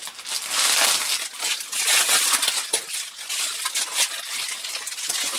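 Plastic mailer packaging rustling and crinkling in bursts as it is pulled open by hand, with a sharp click right at the start.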